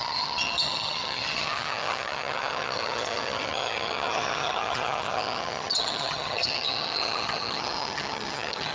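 Live gym sound of a pickup basketball game: players' voices calling out, a basketball bouncing on the hardwood, and short high sneaker squeaks with sharp knocks that come thicker in the last few seconds.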